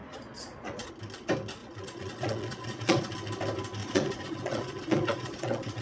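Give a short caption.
Sewing machine stitching through fabric in two runs.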